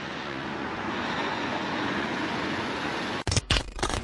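Steady hiss of outdoor traffic noise, growing a little louder, then broken near the end by a few abrupt low thumps and cut-outs.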